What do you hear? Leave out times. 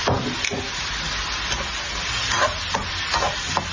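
Onions, scallions and bell pepper sizzling steadily as they stir-fry in a wok.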